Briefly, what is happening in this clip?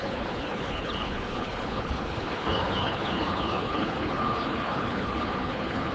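Boeing 737 jet engines running at low power as the airliner taxis: a steady rumble with a thin, steady whine over it.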